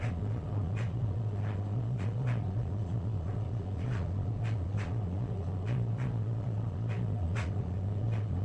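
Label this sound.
spoon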